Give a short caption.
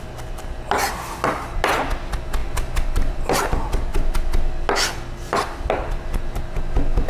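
Chef's knife finely chopping fresh cilantro on a plastic cutting board.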